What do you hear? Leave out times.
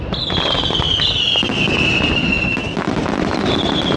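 Aerial fireworks display.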